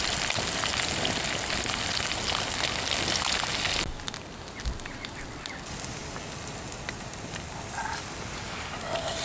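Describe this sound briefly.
Eggs frying in a hot non-stick frying pan over a wood stove: a steady sizzle, with a few sharp clicks.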